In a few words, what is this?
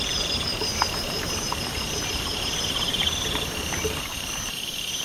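insects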